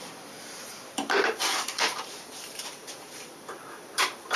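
Small items being handled and knocked about on workshop shelving: a short rattling clatter about a second in, a click, then two sharp knocks near the end.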